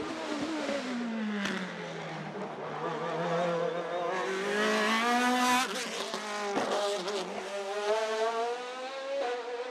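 A hillclimb prototype race car's engine at high revs as the car passes close by. The engine note falls at first, then climbs in steps that each end in a sudden drop as the car shifts up through the gears, loudest about five and a half seconds in.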